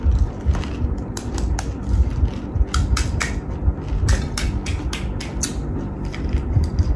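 Irregular crisp clicks and crackles of hollow golgappa (pani puri) shells being broken open and crunched, thickest in the middle stretch.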